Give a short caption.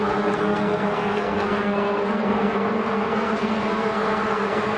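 Race truck engine revving up and down as the truck pulls away.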